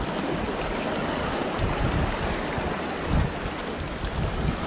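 Sea washing and lapping against shoreline rocks, with wind buffeting the microphone in uneven low gusts.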